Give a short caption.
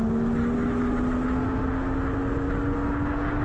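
Nanrobot LS7+ electric scooter's motors whining while riding.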